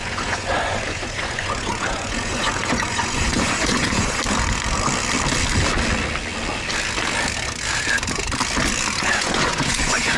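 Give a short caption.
Mountain bike ridden over rough trail: tyres rolling and scrabbling over dirt and rock, with a constant clatter of chain and frame rattle and heavier knocks over bumps now and then.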